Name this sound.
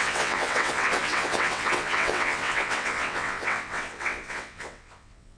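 applause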